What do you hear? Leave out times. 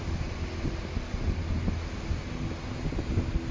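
Wind buffeting the phone's microphone in gusty low rumbles over the steady rush of Dynjandi's river and falling water.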